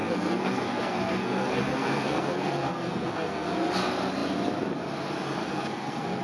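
Two cars' engines, a Toyota Celica and an Opel Corsa, idling steadily side by side at a drag strip start line, a low even hum.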